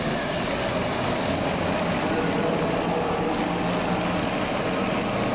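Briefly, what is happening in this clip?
Super stock pulling tractor's turbocharged diesel engine running hard under load while hauling a weight-transfer sled.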